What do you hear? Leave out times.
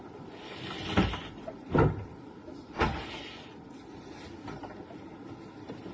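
Close handling noise against a phone's microphone.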